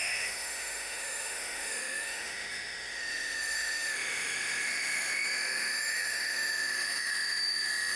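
DeWalt cordless circular saw ripping lengthwise through a cellular PVC siding panel: a steady high whine that starts abruptly and grows a little louder toward the end of the cut.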